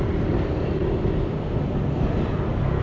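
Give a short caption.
Steady road traffic noise, continuous and fairly loud, with a heavy low rumble.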